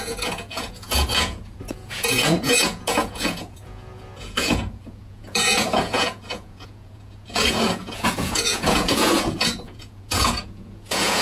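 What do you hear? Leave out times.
A steel scriber scratching marking lines into 4 mm steel sheet along a steel rule, in repeated short scraping strokes. Occasional sharp metal-on-metal clicks come as the rule and scriber are shifted on the sheet.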